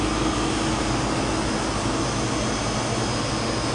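Walk-in cooler condensing unit running: a steady compressor and condenser-fan hum with even tones. The unit has a refrigerant (Freon) leak, which the technician has yet to find.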